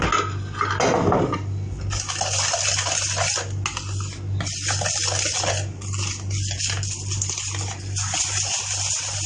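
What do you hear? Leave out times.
Wire whisk beating flour into cake batter by hand, a steady run of scraping and light clicks of the whisk against the bowl as the flour is worked in gradually.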